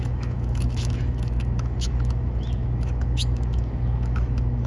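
A feeding flock of pine siskins giving short, high chips and call notes at irregular intervals, with one brief rising note midway, over a low steady hum.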